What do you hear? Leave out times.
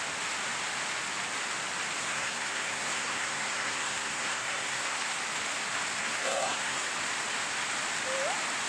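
Heavy rain pouring steadily onto wet concrete and puddled ground.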